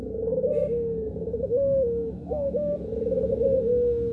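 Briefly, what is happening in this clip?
Puter pelung doves (a long-voiced Barbary dove variety) cooing over and over.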